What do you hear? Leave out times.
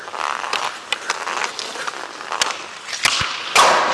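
Hockey skates scraping and cutting on rink ice with light clicks of the stick on the puck.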